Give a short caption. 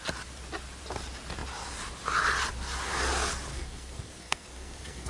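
Paper rustling close to a studio microphone, with a few small scattered clicks.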